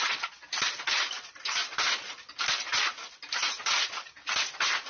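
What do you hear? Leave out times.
Wooden handloom weaving.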